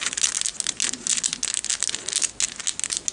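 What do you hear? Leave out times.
Long acrylic fingernails picking and parting through hair at the scalp, close to the microphone.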